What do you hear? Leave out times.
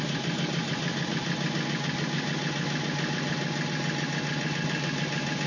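1955 Ford Crown Victoria's V8 engine idling steadily.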